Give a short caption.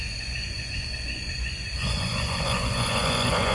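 A steady chorus of night insects trilling and pulsing.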